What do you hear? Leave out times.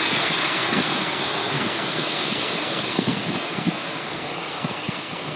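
Airbus A321 jet engines running as the airliner turns on the runway.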